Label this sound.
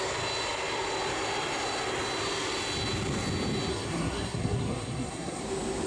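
jet airliner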